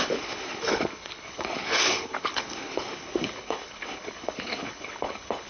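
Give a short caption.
A man chewing a mouthful of soft scrambled egg, picked up close on a clip-on microphone: irregular soft wet mouth sounds and small clicks.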